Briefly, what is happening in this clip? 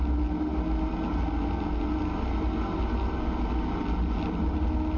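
C5 Corvette race car's V8 engine running hard at track speed, heard from inside the stripped cabin over a heavy low rumble, its pitch rising and falling a little with the throttle.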